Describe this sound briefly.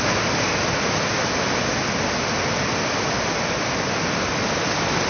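A swollen, muddy river in flood rushing past in a steady, loud wash of water noise.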